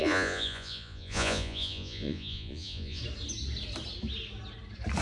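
Dog sniffing and snuffling with its nose in the holes of a cardboard box, with two sharp sniffs, one about a second in and one near the end. Faint bird chirps in the background.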